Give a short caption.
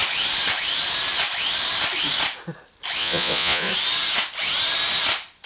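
Cordless power drill run at full speed in long bursts, its trigger let go briefly several times.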